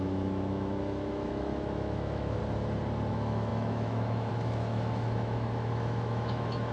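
Hyundai Casper's 1.0-litre naturally aspirated three-cylinder engine pulling near full throttle up a hill, heard from inside the cabin. Its drone is steady, with a pitch that rises slowly as the car gains speed.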